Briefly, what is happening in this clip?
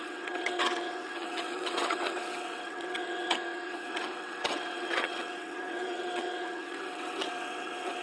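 Excavator running with a steady, high hydraulic whine while its bucket scrapes and crunches through dirt, with many sharp clicks and knocks.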